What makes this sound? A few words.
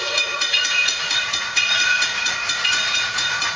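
steam whistle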